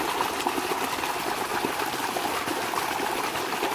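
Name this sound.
stream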